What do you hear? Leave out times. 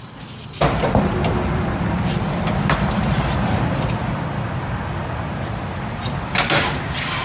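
Pneumatic tire changer at work, breaking the bead of a tire on a three-piece wheel.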